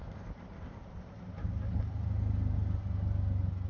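Engine of a motor tricycle heard from inside its sidecar, running steadily, getting louder about two seconds in and staying loud.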